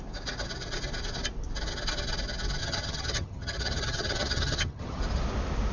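Hand file filing a small metal part held in a vise, in repeated scraping strokes; the filing stops about five seconds in.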